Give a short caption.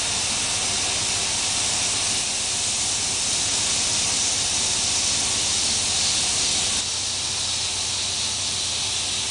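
Steady hiss of a CNC mill's air-blast nozzle blowing on the cut while a tool feeds into an aluminium block.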